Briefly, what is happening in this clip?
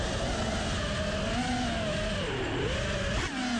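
FPV quadcopter motors whining, their pitch rising and falling with the throttle, over rushing air.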